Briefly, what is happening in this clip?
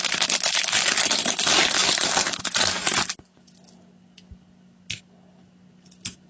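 Makeup packaging being torn open and unwrapped.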